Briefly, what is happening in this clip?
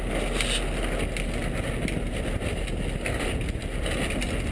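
Wind buffeting the microphone of a camera mounted on a sailboat: a loud, steady rumble and rush with no let-up.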